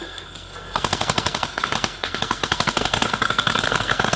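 Paintball markers firing in rapid strings of shots, many per second. There is a brief pause just after the start, then almost unbroken rapid fire from about half a second in.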